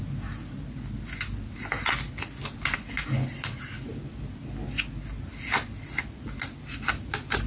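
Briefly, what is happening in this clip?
Origami paper being folded and creased by hand: faint, irregular crinkling and rustling with scattered sharp clicks as folds are pressed, over a steady low hum.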